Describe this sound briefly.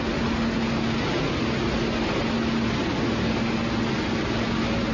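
Steady low rumble and roar of a subway train echoing down the tunnel of an underground station, with a faint steady hum.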